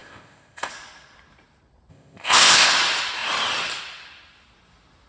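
Cordless impact wrench run in a burst of about a second and a half, hammering the bolt on a John Deere tractor's axle loose, after a couple of short knocks of metal parts.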